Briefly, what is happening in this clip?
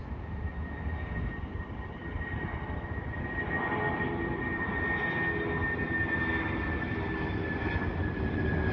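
Boeing 757-200 freighter's twin Pratt & Whitney PW2040 turbofans at takeoff thrust through lift-off and climb-out.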